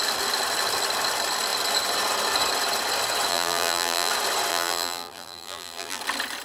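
Hand chain hoist being pulled to move a salvaged engine long block hanging from it: a steady mechanical noise that drops away about four and a half seconds in and cuts off near the end.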